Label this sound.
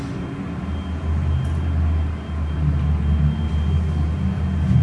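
ride machinery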